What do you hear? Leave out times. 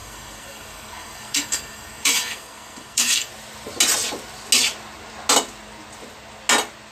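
Long metal ladle scraping and clanking against a metal wok while stir-frying.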